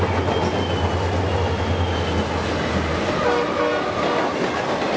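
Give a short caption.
A CSX coal train's diesel locomotives, mostly EMD SD40-2s with an SD70ACe, approach and pass at speed.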